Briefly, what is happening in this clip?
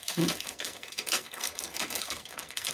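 Clear plastic packaging crinkling and crackling in the hands as it is handled and opened, in a run of small irregular clicks.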